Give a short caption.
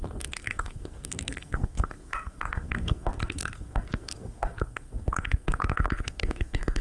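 ASMR wet mouth sounds: a quick, irregular run of lip and tongue clicks and pops made right into a microphone, with a hand cupped around the mouth.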